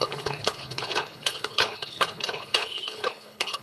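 Metal spoon clinking and scraping against the inside of a pressure cooker while mashing softened carrots and tomatoes, in a quick, even run of clinks about three a second.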